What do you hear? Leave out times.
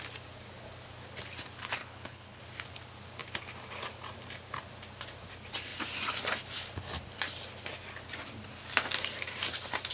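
Paper pages of a spiral-bound journal being turned and smoothed flat by hand: a series of irregular papery swishes and rustles with small ticks and taps between them, over a faint steady low hum.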